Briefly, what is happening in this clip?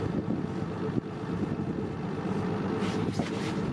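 Boat engine running steadily, a low, even hum.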